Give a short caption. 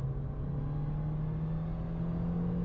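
2007 Ford Fusion's 1.4-litre 16-valve inline-four petrol engine running under way, with road noise.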